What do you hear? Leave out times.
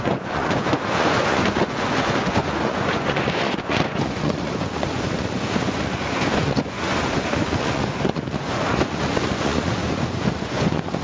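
Strong wind buffeting the microphone in gusts, over the noise of jet airliner engines.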